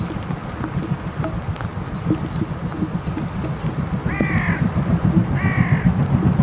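Steam locomotive 52 8079, a DR class 52.80 Reko engine, working up the line: a fast, even exhaust chuffing that grows louder as it approaches. A crow caws twice, about four and five and a half seconds in.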